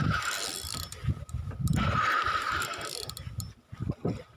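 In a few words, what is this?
fishing reel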